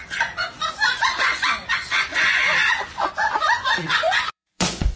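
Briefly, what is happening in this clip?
A husky whining and yelping in quick, choppy, pitch-bending cries.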